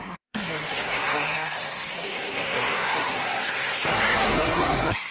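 Motocross bike engines revving up and down, pitch rising and falling as the riders work the throttle. About four seconds in comes a loud rush of noise lasting about a second as two bikes pass close by. The sound cuts out briefly about half a second in.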